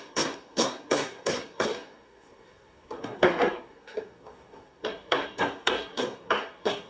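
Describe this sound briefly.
Hammer blows on small metal bracket strips clamped in a bench vise, bending them over.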